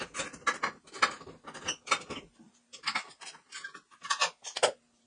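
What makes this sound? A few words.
wrench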